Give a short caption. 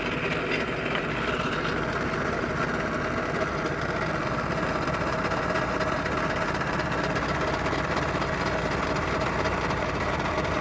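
Drill press motor running steadily with a sanding drum spinning in the chuck, grinding the edge of a screen-printing squeegee blade held against the fence.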